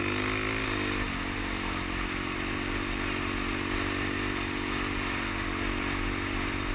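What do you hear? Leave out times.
Suzuki DR-Z dual-sport motorcycle's single-cylinder four-stroke engine running under way, its pitch rising and falling several times with throttle and gear changes, with the bike clattering over gravel.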